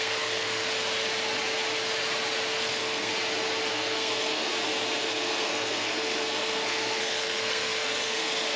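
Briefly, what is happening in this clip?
A Henry vacuum cleaner and the motor-driven disc of a home-made scarfing machine running together without a break, the vacuum holding a sheet of thin aircraft plywood down while the disc cuts a fine scarf along its edge. A steady whine sits over a dense hiss.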